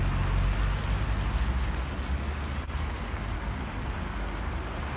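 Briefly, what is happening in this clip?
City street traffic: cars and trolleybuses passing on a snowy road, a steady low rumble.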